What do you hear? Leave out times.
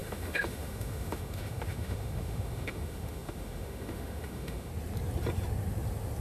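Knife cutting eel into chunks on a metal pot lid: scattered sharp clicks of the blade striking the lid.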